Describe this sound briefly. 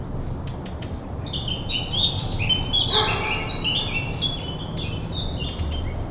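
Small songbirds chirping and twittering in a busy chorus of short, high calls.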